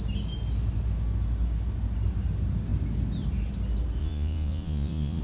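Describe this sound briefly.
A small bird singing in quick, high chirping phrases, in two spells.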